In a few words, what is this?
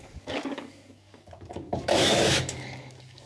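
power drill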